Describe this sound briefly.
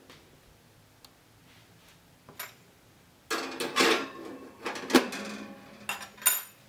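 A few light handling clicks.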